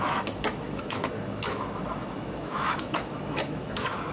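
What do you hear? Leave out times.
A fingerboard being flicked, popped and landed on a wooden desk: many irregular sharp clacks as the deck and trucks strike wood, with short rolling and scraping runs as it slides and grinds along a small wooden bench obstacle.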